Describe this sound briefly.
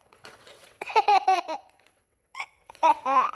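Young child laughing in repeated high-pitched bursts, with short pauses between them.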